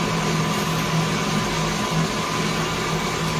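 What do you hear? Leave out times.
Small electric coffee roaster running steadily early in a roast, with the beans just starting to yellow: an even airy rush with a steady low motor hum.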